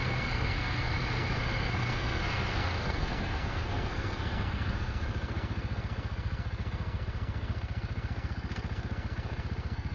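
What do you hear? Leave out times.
Fantic Supermoto 125 motorcycle's engine running steadily while riding along a gravel track, heard close up from the front fork.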